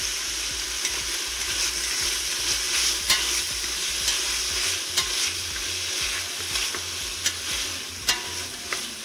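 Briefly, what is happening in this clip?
Bacon and onions sizzling as they fry in a pot and are stirred, with scattered clicks and scrapes; the sizzle gradually fades.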